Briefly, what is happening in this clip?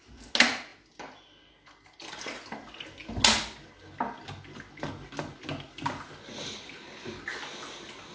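Flour-and-water batter being mixed in a ceramic bowl: wet sloshing and squelching with scattered knocks against the bowl, a few of them sharper and louder.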